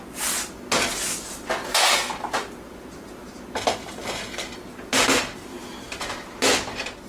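Irregular clatter and knocks of kitchen containers and utensils handled on a countertop, with a few short scraping sounds. The loudest knocks come about five and six and a half seconds in.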